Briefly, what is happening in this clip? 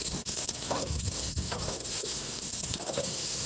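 Minced-meat kebabs sizzling and crackling over a charcoal grill, with a few light clicks as tongs turn them on the grate.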